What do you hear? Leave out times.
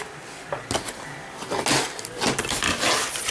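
Plastic DVD case and disc being handled: a run of small plastic clicks and taps.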